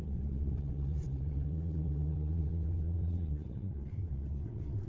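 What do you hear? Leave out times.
Car engine and road rumble heard from inside the cabin while driving.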